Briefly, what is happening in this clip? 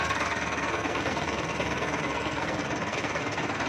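A 1996 Massey Ferguson 375 tractor's Perkins diesel engine idling steadily.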